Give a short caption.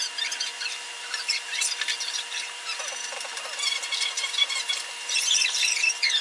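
Sock-covered covering iron rubbed and pressed over plastic covering film on a model airplane wing, with squeaky rubbing and crackling of plastic film.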